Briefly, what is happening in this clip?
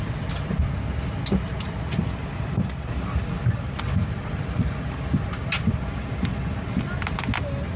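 Steady low hum of an Airbus A319 airliner cabin parked at the gate.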